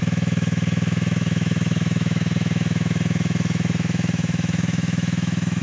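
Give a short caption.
A 125cc ATV's single-cylinder four-stroke engine idling steadily.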